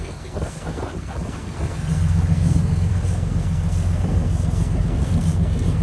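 Sport-fishing boat's engine running steadily with a low hum, growing louder about two seconds in.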